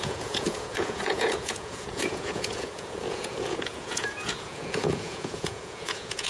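Sharp plastic clicks and knocks from a 12 V car-socket plug being handled and pushed into the socket on a plastic battery box, with its flip cap and cables moving. The clicks are scattered, with a quick cluster near the end.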